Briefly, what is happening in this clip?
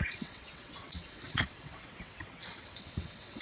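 A small metal bell, the kind of bear bell hikers hang on a pack, jingling with the walking.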